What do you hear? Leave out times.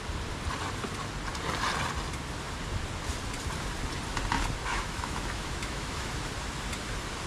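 Plastic sacks rustling and thudding as they are handled and set down in a tricycle's metal cargo bed, a few scattered rustles over a steady low rumble.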